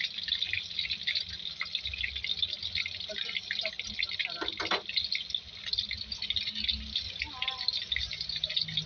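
Battered shrimp tempura deep-frying in hot oil in a pan, the oil sizzling and crackling steadily.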